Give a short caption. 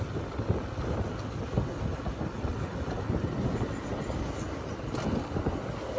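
Motorcycle riding along a road: wind buffeting the microphone over the bike's engine and tyre noise, fluctuating and unbroken.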